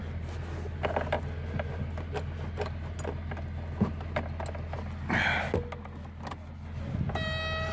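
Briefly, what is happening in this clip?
Keys jangling and scattered clicks and knocks as someone climbs into a snowed-over Suzuki Samurai's cab and works the ignition.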